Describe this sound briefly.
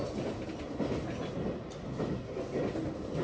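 Running noise of a JR Kyushu 817 series electric train heard from inside the passenger car: a steady rumble of the wheels on the rails as the train travels at speed.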